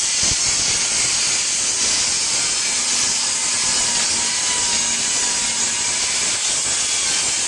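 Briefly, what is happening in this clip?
Handheld circular saw running and cutting a long diagonal through a sheet of plywood, a steady high-pitched whine.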